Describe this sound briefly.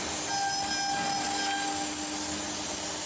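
CNC wood router's spindle running steadily as the bit cuts through a wooden sheet, with a constant high hiss from a hand-held air nozzle blowing away the chips.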